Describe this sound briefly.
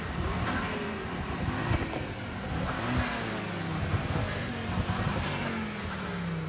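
Parked performance car engines revved again and again.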